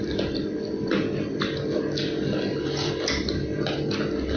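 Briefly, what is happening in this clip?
Pani puri being eaten up close: crisp puri shells cracking and the wet chewing of the spiced-water filling, as irregular sharp crunches and clicks.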